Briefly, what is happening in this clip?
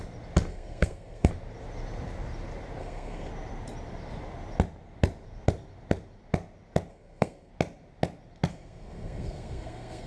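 A new windshield being knocked down to seat it in its rubber gasket.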